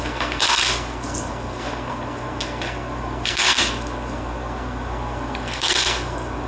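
Pennies dropped one at a time through the slot of a small coin bank, landing with three short metallic clinks about two to three seconds apart.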